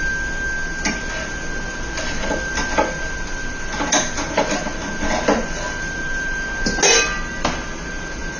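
Light, scattered clicks and taps of metal kitchen utensils against a pan, with one sharp metallic clank about seven seconds in.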